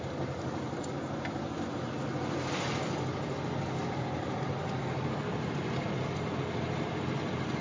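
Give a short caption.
Car engine and road noise heard from inside the cabin while driving slowly: a steady low hum.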